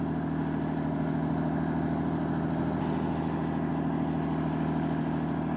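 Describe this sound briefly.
Passing vessels' engines running with a steady drone of several held tones.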